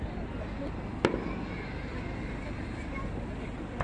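An aerial firework goes off with a single sharp bang about a second in, over a steady background of crowd murmur.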